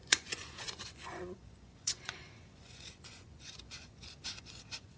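Scissors snipping through folded cardstock in a handful of short, separate cuts, each a sharp click of the blades closing.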